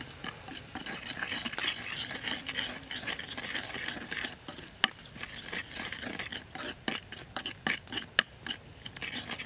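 Metal spoon stirring a wet mix of chopped garlic, herbs and spices in a bowl. It makes a continuous scraping and squelching with many sharp clicks of the spoon against the bowl; the loudest clicks come about four and a half and eight seconds in.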